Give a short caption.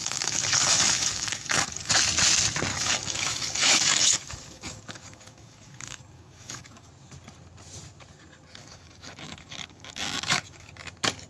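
Cardboard and plastic packaging being torn open and crinkled.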